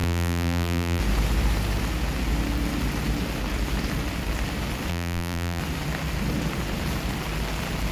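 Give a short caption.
Steady rain falling on a wet paved driveway and garden plants, with a low rumble underneath that comes and goes.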